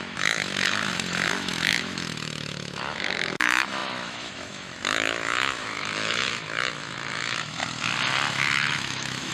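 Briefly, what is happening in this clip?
Motocross bikes racing on a dirt track, their single-cylinder four-stroke engines revving up and dropping back again and again as riders accelerate through corners and shift gears, one bike after another passing.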